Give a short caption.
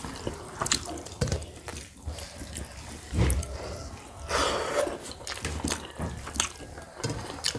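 Two people eating rice and fish pakoda curry by hand: close wet chewing and lip smacking, with fingers mixing and squishing rice and curry on steel plates, in many small irregular clicks.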